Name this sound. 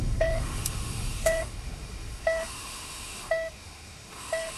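heart monitor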